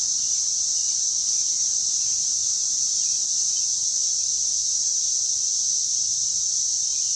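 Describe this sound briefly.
Chorus of cicadas: a steady, unbroken high-pitched drone with no pauses or changes in loudness.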